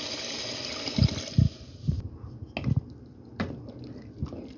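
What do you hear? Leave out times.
Uncooked rice grains rattling into a pot.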